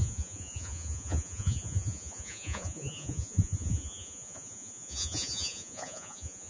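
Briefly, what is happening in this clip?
Water splashing and sloshing around a small boat in three short bursts.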